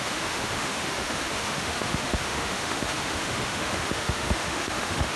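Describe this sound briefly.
Monster truck engine running hard in an arena, heard as a dense, even wash of noise with short low thumps scattered through it.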